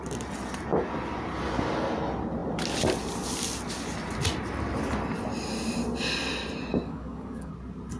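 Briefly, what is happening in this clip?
Handling noise on a craft table: paper crinkling, with about six sharp taps and knocks spread through it as objects are picked up and set down.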